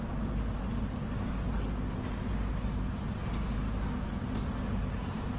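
A large engine running steadily with a low, even rumble under a haze of busy background noise.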